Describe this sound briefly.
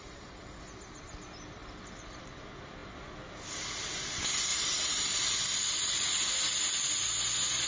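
Twin WAG5 electric locomotives hauling a freight train past at low speed.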